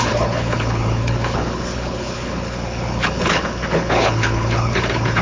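A JCB 3DX backhoe loader's diesel engine runs steadily under load, with several short knocks and clanks from the working bucket and arm near the middle of the stretch.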